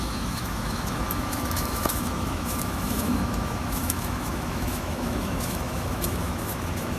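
A miniature pinscher's paws rustling and crunching through dry wood-chip mulch as she noses around, with scattered light clicks.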